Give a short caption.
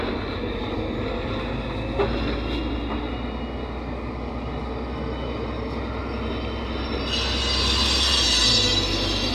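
Cabin noise of a NefAZ 5299 city bus on the move: the diesel engine drones low, and whining tones glide up and down as the bus changes speed.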